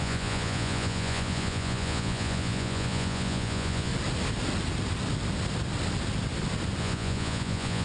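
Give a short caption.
Steady rush of airflow buffeting a wing-mounted camera on a glider in flight: loud, even wind noise with a deep rumble and no engine.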